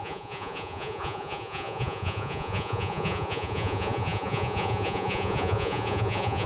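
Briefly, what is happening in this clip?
LMS Royal Scot class steam locomotive 46100 'Royal Scot' passing slowly at close range. Steam hisses, and its wheels and motion make many sharp clicks.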